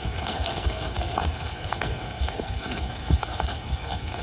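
A steady high-pitched insect chorus, with soft irregular footfalls on grass and a single sharp click about two seconds in.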